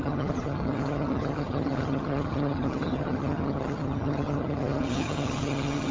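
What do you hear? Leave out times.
Steady rolling road noise from a bike riding along an asphalt road: tyre noise with a constant low hum.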